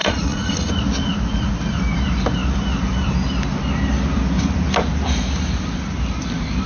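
Two sharp clicks, about five seconds apart, as an iPhone and an iPod touch are handled on a wooden bench. Between them a bird repeats a quick chirping note several times a second, over a steady low outdoor rumble.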